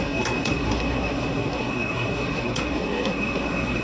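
A few light, spaced-out clicks of keys on a backlit computer keyboard being pressed, the clearest near three seconds in, over a steady faint high whine and low hum.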